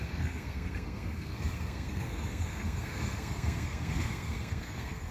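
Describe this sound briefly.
Covered hopper cars of a freight train rolling across a girder railway bridge: a steady rumble of steel wheels on the rails.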